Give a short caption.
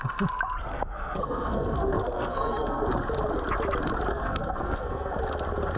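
Underwater sound from an action camera just below the sea surface: muffled water noise full of bubbling and gurgling, with scattered faint clicks.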